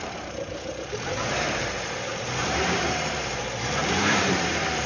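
VAZ 2104's engine revving in two surges and easing off between them as the stuck car is rocked back and forth in icy snow.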